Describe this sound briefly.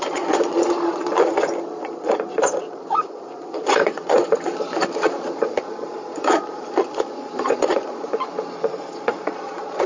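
Steel trailer axle being slid by hand under a camper on a floor jack: a run of irregular light metal clicks, clinks and scrapes.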